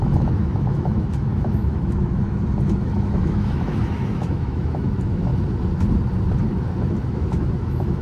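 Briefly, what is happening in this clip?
BMW M6 engine and tyre noise heard from inside the cabin while driving in traffic: a steady low drone.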